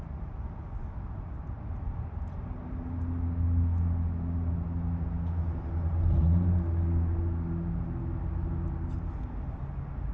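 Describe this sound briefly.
A vehicle engine running steadily.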